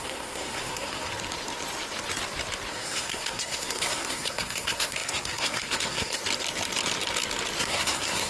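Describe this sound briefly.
A 1:29 scale model train of Aristo-Craft GP40 diesel locomotives and USA Trains tank cars rolling past on metal garden-railway track: a fast, steady clatter of wheels clicking over the rails and joints, with a faint steady whine underneath.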